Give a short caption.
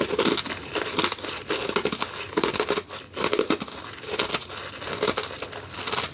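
Half-moon ice cubes being crunched and chewed in a person's mouth.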